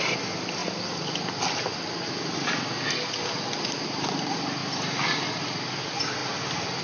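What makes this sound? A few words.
voices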